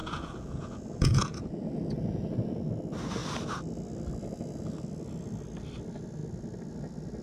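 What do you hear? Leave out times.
Sheet-metal burner dust cover of a Norcold RV fridge being fitted by hand.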